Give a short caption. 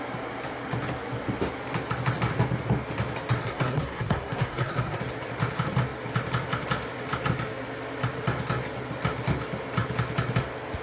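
Handling noise from a phone held in the hand: rapid clicks and rubbing over a steady machine-like hum.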